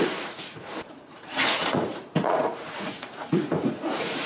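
A flat-pack cardboard box of furniture panels being dragged over carpet and its end flap pulled open: scraping and rustling of cardboard, with a few knocks, the sharpest about two and a half seconds in.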